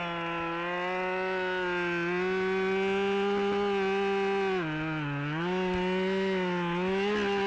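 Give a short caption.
Husqvarna 572 XP two-stroke chainsaw running at full throttle while bucking a large hackberry trunk, its pitch dipping a few times as the chain bogs in the cut.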